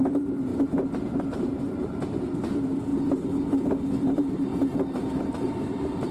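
SBB ETR 610 tilting electric train rolling slowly past, with a steady hum and its wheels clicking irregularly over rail joints and points.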